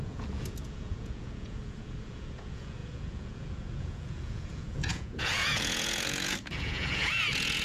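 Makita cordless drill boring into clamped hardwood in two bursts of a couple of seconds each, its motor pitch wavering under load. Near the end a steady, even whine from another power tool takes over.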